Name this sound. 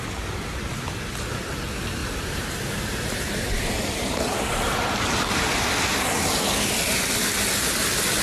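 pool spillover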